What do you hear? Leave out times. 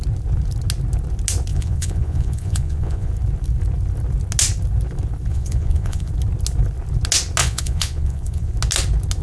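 Wood fire crackling, with irregular sharp pops scattered throughout, a few louder than the rest, over a steady low rumble.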